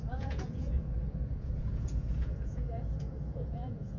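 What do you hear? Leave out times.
Airport apron passenger bus driving, heard from inside the cabin: a loud, steady low rumble from the engine and tyres, with small rattles and passengers' indistinct chatter.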